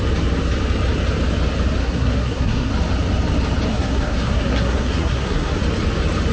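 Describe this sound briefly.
Diesel railcar heard from inside the passenger cabin: a steady low engine hum with running noise.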